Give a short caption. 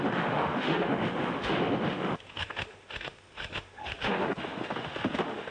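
Revolver gunfire.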